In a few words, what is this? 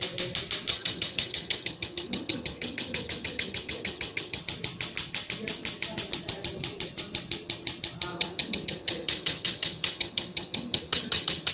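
spark gap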